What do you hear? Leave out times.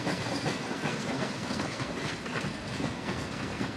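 Freight cars (boxcars, covered hoppers and a tank car) rolling past close by: a steady rolling rumble of steel wheels on rail, with frequent clicks as the wheels cross rail joints.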